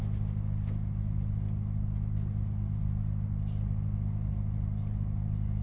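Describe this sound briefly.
Scania S500 truck's diesel engine idling steadily, a low even hum.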